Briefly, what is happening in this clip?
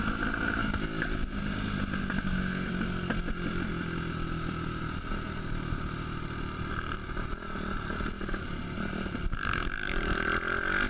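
A Yamaha four-stroke dirt bike's engine running along a rough dirt trail, the throttle opening and easing off so the pitch rises and falls, with occasional knocks from bumps in the track.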